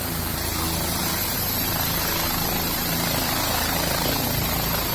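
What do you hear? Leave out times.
Bell 427 twin-turbine helicopter running on the pad with its rotor at speed.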